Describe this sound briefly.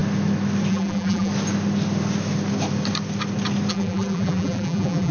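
Steady low room hum with an even hiss behind it, and a few faint clicks scattered through.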